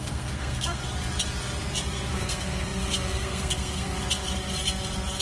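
Bells and metal ornaments on a decorated bull jingling in time with its steps, about two sharp jingles a second, over a steady low hum.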